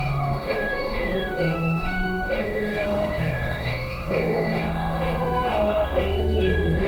馬崗漁村, New Taipei City - Funeral sounds
Funeral sounds, Small fishing village, Traffic Sound, Very hot weather
Sony PCM D50+ Soundman OKM II
New Taipei City, Taiwan